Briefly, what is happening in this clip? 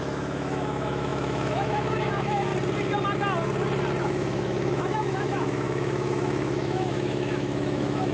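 Sonalika DI 750 tractor's diesel engine running steadily while pulling two harrows in a tractor-pulling contest, with a crowd shouting over it throughout.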